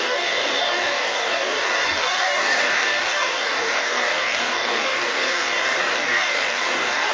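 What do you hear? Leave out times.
Rotating 3-in-1 hot-air brush running steadily, blowing air while drying hair, with a faint high motor whine over the rush of air.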